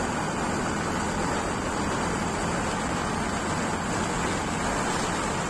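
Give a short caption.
Steady rush of wind on the microphone over the road noise of a vehicle cruising on asphalt.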